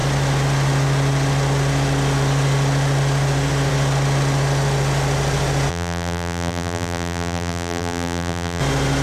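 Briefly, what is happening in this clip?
Toro Z-Master 4000 zero-turn mower engine running steadily at mowing speed with the cutting deck engaged, mowing grass.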